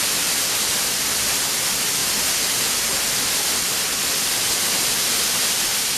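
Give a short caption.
Small forest waterfall pouring over rock into a stream, a steady close rush of falling water, heavy in the hiss.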